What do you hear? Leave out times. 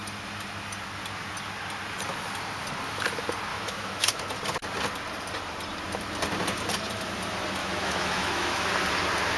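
The Lincoln Mark LT's 5.4-litre Triton V8 idling steadily, heard from inside the cab, with a few light clicks from the controls being handled.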